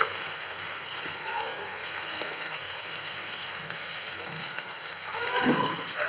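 Hot oil sizzling steadily in a wok as onion, green chilli and ginger-garlic paste fry in it.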